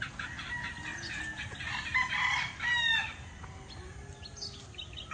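A gamecock rooster crows once, a call of about a second and a half starting about one and a half seconds in, while other chickens cluck around it.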